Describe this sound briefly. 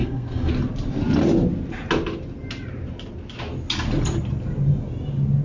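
A metal utensil scraping and clinking against a stainless steel mixing bowl while stirring a stiff flour-and-corn batter, in a string of short scrapes and clicks.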